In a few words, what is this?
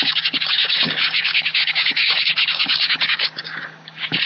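rustling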